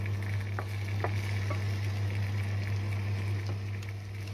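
Peeled potato chunks frying in hot oil in a non-stick pan, sizzling steadily over a constant low hum, with a few light clicks of a wooden spatula against the pan about a second in.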